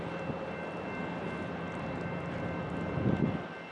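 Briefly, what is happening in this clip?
Approaching EMD GP40WH-2 diesel locomotive running, its engine and train noise steady as it draws nearer.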